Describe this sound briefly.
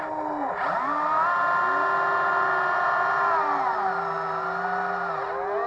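Electric drive motors and gearboxes of a Huina 580 radio-controlled excavator whining as the boom, arm and bucket work. Several whines overlap, each rising and falling in pitch as the motors start, stop and change speed.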